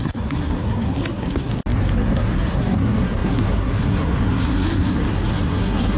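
Wind buffeting a phone's microphone as a steady low rumble, louder from about one and a half seconds in, with street traffic in the background.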